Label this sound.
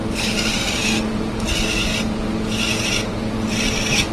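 RC car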